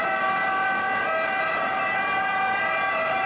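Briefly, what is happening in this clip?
Emergency vehicle sirens sounding continuously.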